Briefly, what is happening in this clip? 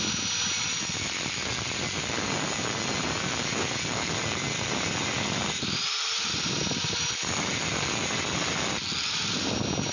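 Handheld angle grinder cutting a hole in a sliding window screen frame for its screen roller. It is switched on again and again in short runs, each start a rising whine that levels off, over the grinding noise of the disc on the frame.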